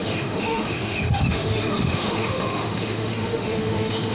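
Outdoor background chirping: a rapid run of short, falling chirps, about three a second, over a faint steady hum. A couple of low thumps come between one and two seconds in.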